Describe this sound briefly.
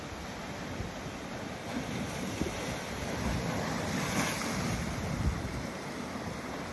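Rough sea waves breaking and washing over a rocky shore, with gusty wind buffeting the microphone.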